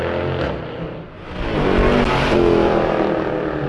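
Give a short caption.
Mercedes-Benz C63 AMGs with their 6.2-litre naturally aspirated V8s accelerating hard past one after another, about four loud pulls. In each, the exhaust note rises in pitch and drops back before climbing again.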